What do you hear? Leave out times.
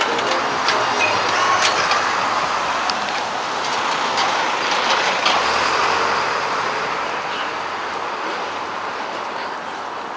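Elevated subway train passing on the overhead tracks.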